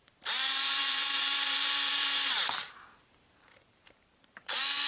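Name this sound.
electric screwdriver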